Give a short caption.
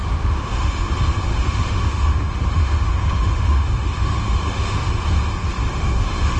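Jet boat under way at steady speed: a constant low engine rumble with a steady mid-pitched whine, water rushing past the hull and wind buffeting the microphone.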